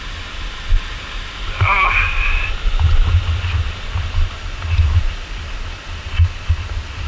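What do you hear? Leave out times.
Wind rumbling on the camera microphone in uneven gusts, with a few brief faint sounds over it.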